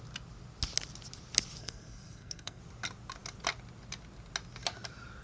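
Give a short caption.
Irregular light plastic clicks and taps as a built Lego model is handled up close, over a faint steady low hum.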